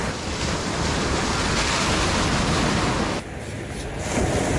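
Ocean surf breaking and washing up a sandy beach, swelling to its loudest about two seconds in; the sound drops away briefly about three and a half seconds in, then picks up again.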